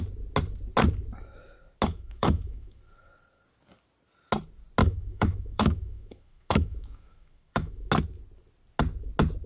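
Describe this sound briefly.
Hatchet chopping at a thin wooden pole.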